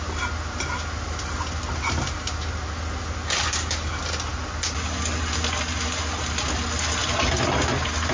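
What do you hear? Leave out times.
Food sizzling in a frying pan, with utensils now and then clicking and scraping against the pan and dishes.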